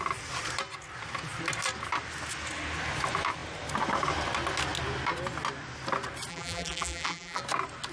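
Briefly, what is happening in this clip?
Knives cutting and peeling firm raw green mangoes, with irregular crisp cuts and sharp clicks, some of them from a blade tapping a steel plate.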